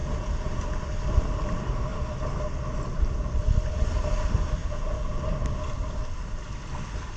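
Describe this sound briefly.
150-horsepower outboard motor running steadily under way, its hum heard through heavy wind buffeting on the microphone.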